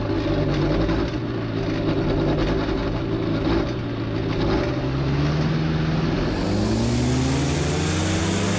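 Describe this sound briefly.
Paramotor trike engine and propeller running steadily at low throttle.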